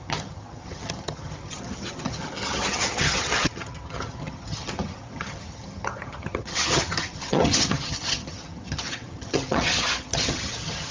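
Cardboard and foam packing pieces being pulled out of a shipping box, with rustling and scraping in several stretches and a sharp knock about seven and a half seconds in.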